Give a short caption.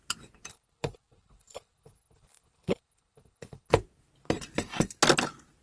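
Thin metal tool clicking and scraping against the diecast metal turntable and body of a toy fire engine while working a pin and spring loose.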